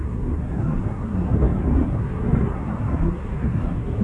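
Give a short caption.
Outdoor street ambience: a continuous low rumble that rises and falls in level, with no single clear source standing out.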